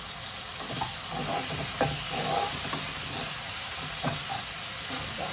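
Chicken pieces sizzling in hot oil in a nonstick wok, with a steady hiss. From about half a second in, a spatula scrapes and taps against the pan as the pieces are stirred and turned.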